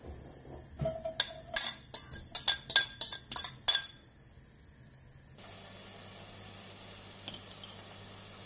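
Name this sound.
gas igniter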